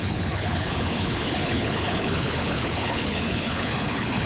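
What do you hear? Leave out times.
Double-stack container well cars of a Union Pacific intermodal train rolling past close by: a steady, loud rumble and rattle of steel wheels on the rails, with faint thin high tones over it.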